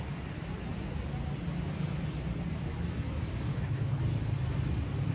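Road traffic at rush hour, with a heavy vehicle's deep engine rumble swelling over several seconds and easing off near the end.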